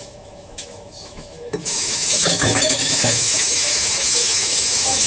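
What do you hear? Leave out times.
Plastic wrap rustling and a few light clicks.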